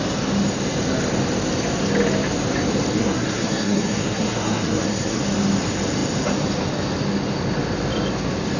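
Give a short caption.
Drilling machine cutting holes through a 20 mm thick 904L stainless steel baffle plate under a stream of coolant: a steady, even machining noise.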